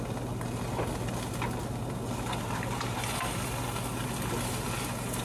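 Two eggs sizzling softly in a frying pan, with a few light clicks of a spatula against the pan, over a steady low hum.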